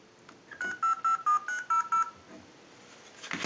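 Handheld touch-tone dialer beeping out a quick string of about eight dialing tones. It is held against a telephone transmitter to dial a number. A couple of sharp knocks follow near the end.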